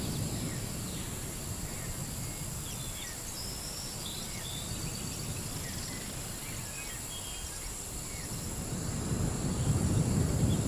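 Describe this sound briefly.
Layered wilderness ambience.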